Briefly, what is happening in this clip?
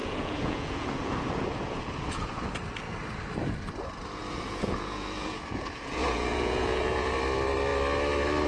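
Yamaha TDR 125's two-stroke single-cylinder engine being ridden, its revs rising and falling as the throttle is worked.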